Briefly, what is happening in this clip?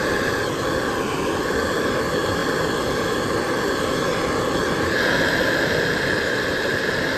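Gas blowtorch flame burning with a steady rushing noise while heating a copper boiler joint for silver soldering.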